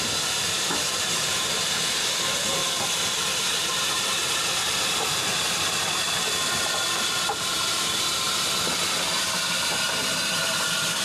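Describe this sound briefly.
US Army Transportation Corps S160 2-8-0 steam locomotive moving slowly, with a steady hiss of escaping steam.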